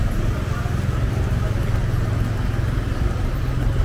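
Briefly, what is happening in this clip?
Road traffic on a town street.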